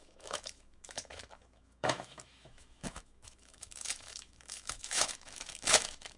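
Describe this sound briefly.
Plastic shrink-wrap and a foil trading-card pack being torn open and crinkled by hand, in a string of short, irregular rips and crackles with a few longer tears.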